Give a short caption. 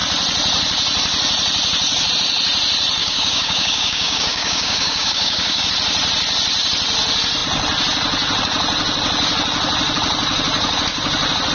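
Stationary single-cylinder diesel engine running steadily under load, belt-driving a homemade circular saw bench as its blade rips lengthwise through a sengon log.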